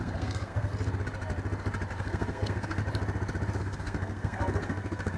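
ATV engine idling steadily, a fast even chug.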